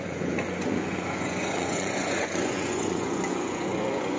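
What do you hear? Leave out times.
A small engine running steadily, with a few light clicks over it.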